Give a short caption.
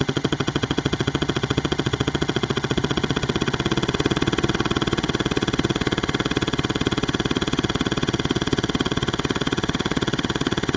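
Tesla coil firing: a rapid, evenly spaced crackle of spark discharges.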